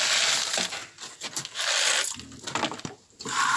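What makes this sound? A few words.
rustling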